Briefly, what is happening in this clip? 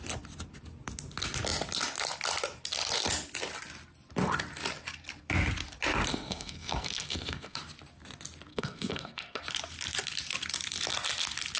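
Thin plastic wrapping on candy surprise eggs being torn, peeled and crinkled by hand, in stretches of rustling with quiet pauses.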